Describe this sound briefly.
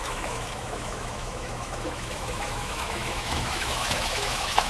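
Water trickling steadily along a shallow concrete play channel.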